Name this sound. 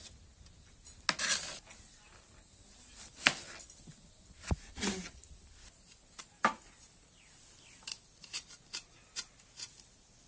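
kitchen knife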